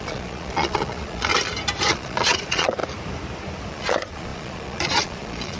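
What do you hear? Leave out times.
Small steel shovel scraping and digging into gravel and soil against bedrock, with dirt tipped into a plastic gold pan.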